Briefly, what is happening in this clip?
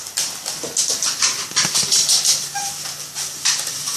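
Bichon Frise puppies about five weeks old, moving about: quick soft clicks and rustles in clusters.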